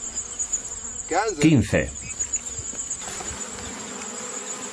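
Insects buzzing in a steady, unbroken high-pitched drone.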